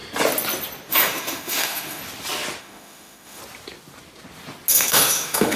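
Footsteps on a hard hallway floor strewn with debris, four steps about half a second apart, then a pause. About four and a half seconds in comes a louder sharp scrape or knock with a thin high edge.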